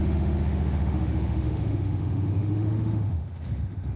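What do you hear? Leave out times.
1997 Camaro Z28's LT1 small-block V8 running on open headers: a loud, deep exhaust rumble as the car drives off.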